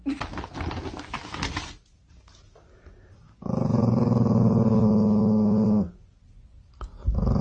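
Small Chihuahua-type dog growling in two long, steady growls: the first begins a little under three and a half seconds in and lasts over two seconds, the second starts near the end.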